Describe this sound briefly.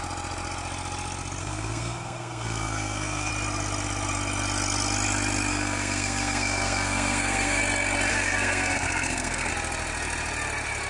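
Massey Ferguson 246 4WD tractor's diesel engine running steadily under load, pulling a loaded sand trolley through deep mud. Its note dips and picks up again a few times as the throttle changes.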